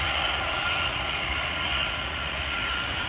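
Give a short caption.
Boeing 737-700's CFM56 turbofan engines on landing approach, passing low overhead.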